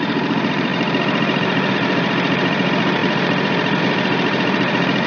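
Kawasaki small engine idling steadily.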